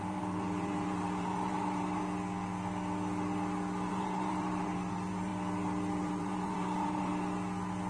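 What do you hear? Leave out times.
Haas CNC vertical mill cutting metal with an end mill under flood coolant: the spindle and cut give a steady whine of several constant tones over the hiss and splash of coolant.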